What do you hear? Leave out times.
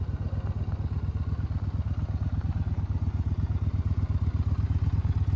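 Yamaha Bolt R-Spec's air-cooled 942cc 60° V-twin engine idling steadily, a loud, even low pulsing.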